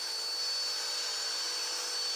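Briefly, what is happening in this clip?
Dirt Devil vacuum cleaner running steadily through its hose attachment, with a constant high-pitched motor whine, drawing sand up off doormats.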